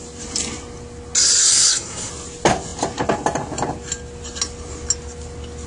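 Small metal parts of an accelerator pump clicking and scraping against a Zenith 28 carburetor body as the plunger assembly is fitted into its well by hand. A brief hiss comes a little under one and a half seconds in, then a sharp click about two and a half seconds in, followed by a run of light taps and ticks.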